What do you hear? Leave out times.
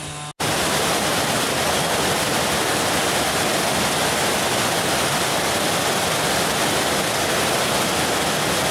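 Water pouring over a low rock weir into a churning pool: a steady, loud rush with no pitch.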